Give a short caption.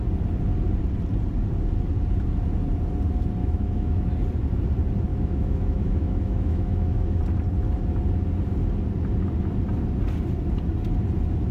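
Boeing 787 jet engines heard inside the cabin during takeoff and the first climb: a loud, steady low rumble with a faint steady whine above it.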